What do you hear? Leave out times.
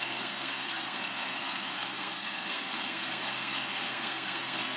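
Coffee-Tech FZ-94 lab coffee roaster running mid-roast: a steady whoosh of its fan and the turning drum with the beans tumbling inside, with a few faint ticks.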